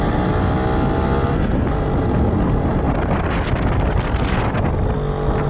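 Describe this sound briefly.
A vehicle engine running at speed, its pitch climbing as it accelerates, with wind noise on the microphone.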